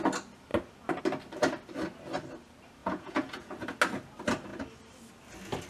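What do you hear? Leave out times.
Hands handling the plastic head cover of a Robe ColorSpot 250 AT moving-head light.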